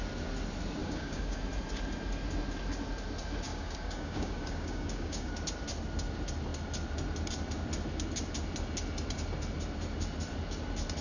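EMD GP38 and GP40 diesel locomotives rolling past on a steel trestle, their engines giving a deep, steady rumble with a faint high whine over it. From about halfway in, the wheels set up a fast, sharp clicking, several clicks a second, over the rail joints.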